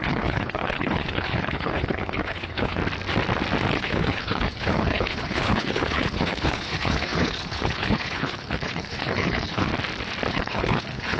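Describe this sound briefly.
Wind buffeting the microphone of a camera mounted on a moving motorcycle, a dense crackling rush mixed with the motorcycle's running and road noise.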